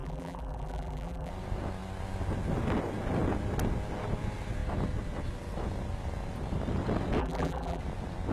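Small gasoline engine of a stand-up scooter running steadily at cruising speed, with wind rushing over the microphone that swells louder twice.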